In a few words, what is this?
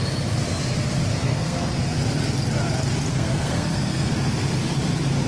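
traffic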